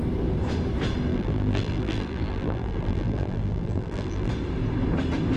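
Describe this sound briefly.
A train running: a steady rumble and hum with scattered clicks.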